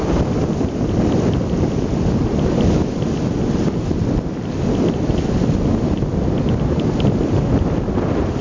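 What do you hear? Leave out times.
Wind buffeting the camera microphone on a moving boat: a loud, steady rushing that swells and dips in gusts.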